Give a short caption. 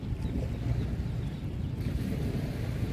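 Small waves washing onto a sandy beach, with wind rumbling on the microphone.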